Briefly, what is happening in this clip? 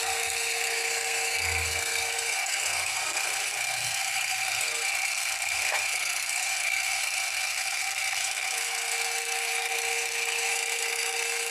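Hot-melt glue book-binding machine running: an even motor hum with a constant whine and a hissing top, broken by a few light clicks.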